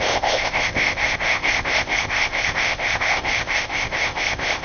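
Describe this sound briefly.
Hand sanding body filler with sandpaper, in quick, even back-and-forth rubbing strokes. The filler is dry enough to sand but still a little tacky.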